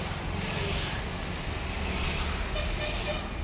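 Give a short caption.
Road traffic: a steady low rumble of vehicle engines, broken by several short horn toots.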